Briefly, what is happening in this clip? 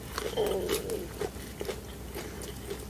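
Close-miked chewing of a mouthful of shrimp tempura, the crisp fried batter crunching in many small sharp crackles.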